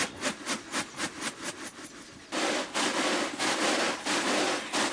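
Rhythmic knocks on wood, about four a second, fading out a little before halfway. Then a rough scraping or rubbing sound with strong strokes about two to three a second, like food being chopped or worked by hand.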